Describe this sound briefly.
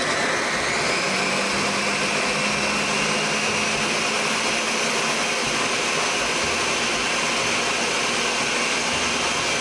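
Countertop blender running at full speed, pureeing cut tomatoes.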